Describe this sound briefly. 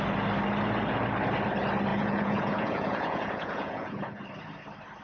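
Semi-truck's diesel engine running as the tractor-trailer moves slowly, with a steady low hum.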